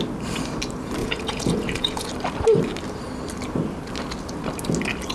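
Close-up mouth sounds of two people eating stretched melted mozzarella cheese: chewing, sucking in the cheese strands, and small wet clicks and smacks. There is one short louder mouth sound near the middle.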